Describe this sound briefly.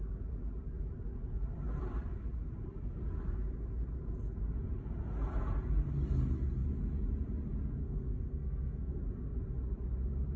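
Steady low road and engine rumble heard inside a moving car's cabin, with oncoming vehicles swishing past a few times.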